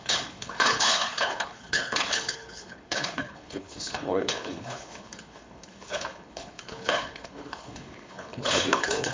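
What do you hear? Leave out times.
Alvin swing-arm combination lamp being handled: irregular clinks and knocks from its metal arm and head as it is lifted and moved.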